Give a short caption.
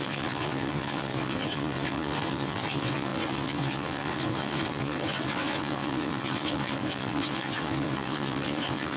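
Concrete batching plant machinery running steadily and loudly, with a constant hum and a scatter of small rattles.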